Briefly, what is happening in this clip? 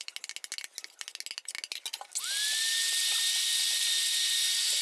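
Electric hand mixer beating flour and water into pakora batter.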